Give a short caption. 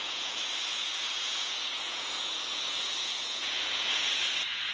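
Steam locomotive blowing off steam: a loud, steady hiss of escaping steam, a sign the boiler is at full pressure.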